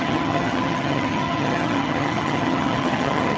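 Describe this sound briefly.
Tractor engine running steadily, heard from inside the cab as the tractor drives through mud.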